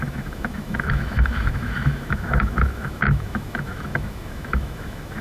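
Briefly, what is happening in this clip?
Irregular clicks and knocks of a player's gear and the body-worn camera being jostled as he turns and walks.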